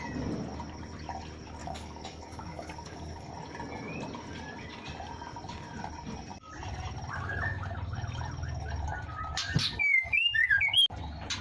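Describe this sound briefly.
White-rumped shama calling.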